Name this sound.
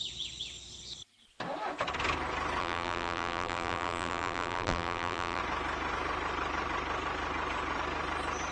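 tractor engine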